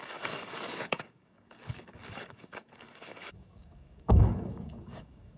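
Handling noise from pitching a lightweight tent: crinkling and rustling of fabric and gear on dry grass, with a sharp click about a second in. After a short quiet gap comes one heavy, deep thump, the loudest sound, that fades quickly.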